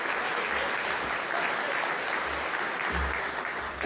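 A roomful of people applauding steadily, many overlapping claps. The applause eases near the end.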